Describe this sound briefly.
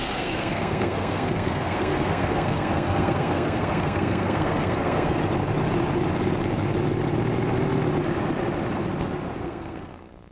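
Super stock pulling tractor's turbocharged diesel engine running at full power as it pulls the sled.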